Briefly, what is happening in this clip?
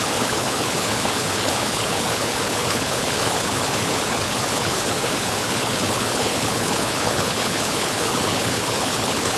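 Small waterfall on a stream pouring over rocks into a frothing pool: a steady, unbroken rush of water.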